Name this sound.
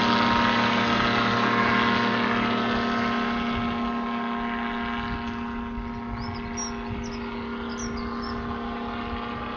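light aircraft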